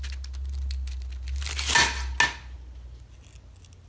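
Large kitchen knife forced into a whole red cabbage on a plastic cutting board: faint crackling of the leaves, then a louder crunch ending in a sharp crack about two seconds in, and a second short crack about half a second later.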